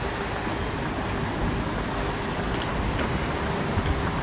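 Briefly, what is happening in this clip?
Miniature steam locomotive and its train moving past close by.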